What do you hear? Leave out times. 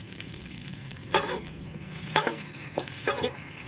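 Chopped shallots and chilies sizzling in a metal wok while a metal spatula stirs them, scraping and tapping against the pan.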